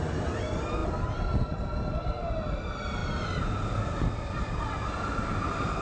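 Expedition Everest coaster train rumbling along its track as it rolls backward into the dark mountain after the broken-track stop. Long high-pitched screams glide up and down over the rumble, with a loud one near the end.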